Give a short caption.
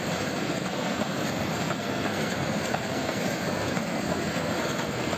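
Long freight train of cement hopper wagons rolling past.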